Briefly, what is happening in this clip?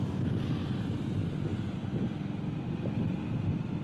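A Hero HF Deluxe motorcycle runs steadily at road speed, with road noise, riding close behind a JCB backhoe loader's engine.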